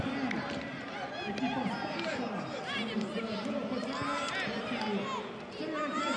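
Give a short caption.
Young footballers and coaches shouting and calling to each other across the pitch, many of the voices high-pitched, over a low chatter of spectators.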